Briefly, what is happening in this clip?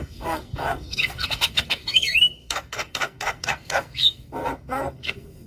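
Young Javan myna (jalak kebo) singing without pause: phrases of fast, rapidly repeated harsh notes and chatter, broken by short gaps.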